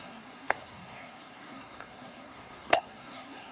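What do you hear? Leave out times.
Heavy cleaver chopping raw chicken and other ingredients on a thick round wooden chopping board.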